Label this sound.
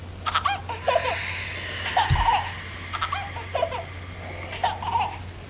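baby doll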